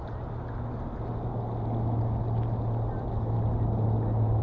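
Four-engine military jet transport's turbofan engines, a steady roar with a low hum, growing louder as the aircraft climbs out toward the listener.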